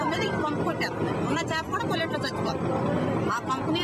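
A woman talking in the local language over steady background noise.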